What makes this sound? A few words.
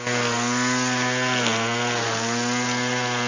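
lawn mower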